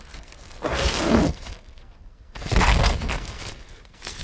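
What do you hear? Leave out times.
Pop-up tent fabric rustling and crinkling in a few loud bursts as someone crawls into the tent.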